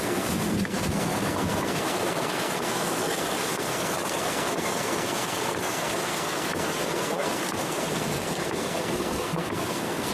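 Heavy rain pouring down during a thunderstorm, a steady, dense hiss.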